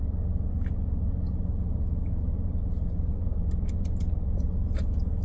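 Steady low rumble of a car's engine idling, heard from inside the cabin, with a few faint clicks from sipping at an aluminium drink can.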